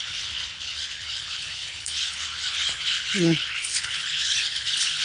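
Steady outdoor background hiss with one short, low, honk-like call a little past halfway and a few faint clicks.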